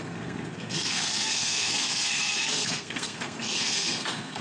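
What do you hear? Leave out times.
Belt-driven antique wood-shaving machine working in cycles.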